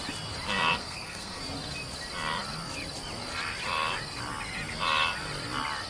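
Night insects chirping over and over, a chirp every second or less, with a faint low background.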